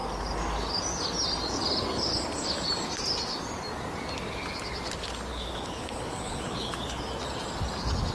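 Small birds twittering and chirping in quick high runs over quiet outdoor background noise, with a few sharp clicks.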